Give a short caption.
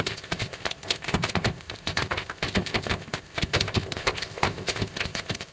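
Hail and heavy rain drumming on a car's roof and windscreen, heard from inside the cabin: a dense, rapid patter of strikes.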